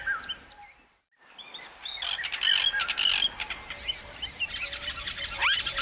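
A chorus of birds chirping and calling, with several loud rising whistled calls near the end. The sound drops out briefly about a second in.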